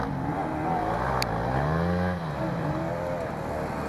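Several enduro motorcycle engines revving hard over one another, their pitch rising and falling as the riders work the throttle; one engine swells up and falls away about two seconds in.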